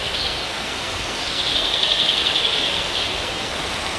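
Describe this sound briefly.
Forest ambience: wind rustling through the leaves as a steady hiss.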